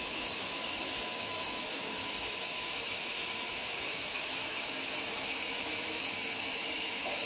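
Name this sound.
steam locomotive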